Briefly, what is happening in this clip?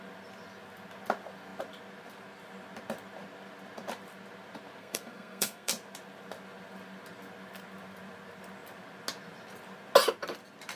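Scattered sharp plastic clicks and taps as the back cover of a Huawei Y7 2018 phone is prised off by hand.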